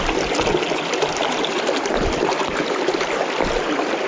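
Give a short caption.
Steady rush of a shallow, rocky creek's running water.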